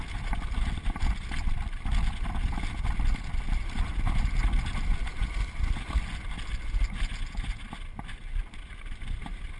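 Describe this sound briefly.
Mountain bike rolling fast down a rough dirt trail: steady tyre noise on dirt with constant small rattles and knocks from the bike, and wind buffeting the microphone.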